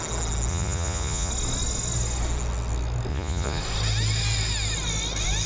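A boat's engine running steadily at trolling speed, with water rushing along the hull.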